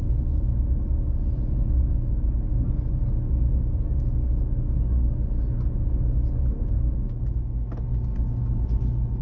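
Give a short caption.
Inside a moving ICE-T electric train.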